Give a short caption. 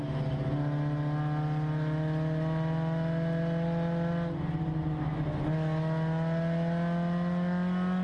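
Enduro race car's engine heard from inside its stripped, caged cabin, running loud under racing load.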